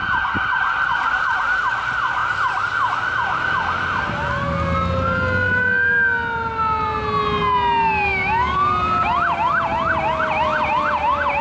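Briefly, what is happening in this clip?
Fire engine sirens on an emergency response.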